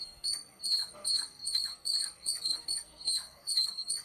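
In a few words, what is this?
babbler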